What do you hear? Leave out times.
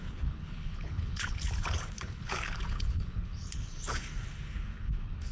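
Water sloshing and splashing against a bass boat's hull in short, irregular bursts, over a steady low rumble.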